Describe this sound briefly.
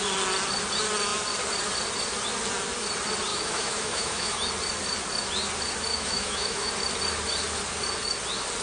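Honeybees buzzing steadily around the entrance of a Warré hive as they fly in and out, with a high, rapidly pulsed chirping trill sounding off and on over the buzz.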